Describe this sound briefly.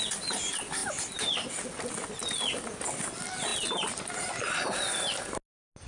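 Chickens clucking and calling, a string of short falling calls over many sharp clicks.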